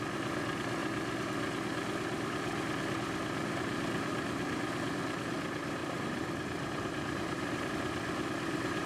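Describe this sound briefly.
A C-47's Pratt & Whitney R-1830 Twin Wasp radial engine, running uncowled, runs steadily on a brief warm-up run ahead of a compression test.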